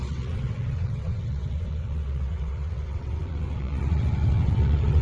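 Diesel engine of a 275 kVA generator set running at steady speed: a deep, even drone. It dips a little in the middle and grows louder again about three and a half seconds in.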